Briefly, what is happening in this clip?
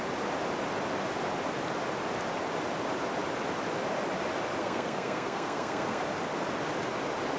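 Shallow, fast river running over rocks and cobbles: a steady, unbroken rushing of water.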